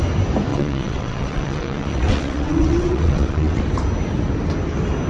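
Steady rumble inside an R46 subway car, with a short rising whine about two seconds in and a light click near the four-second mark.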